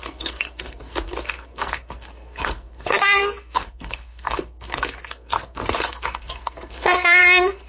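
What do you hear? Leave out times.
Slime being squeezed, pressed and stretched by hands, making many small crackling and popping clicks.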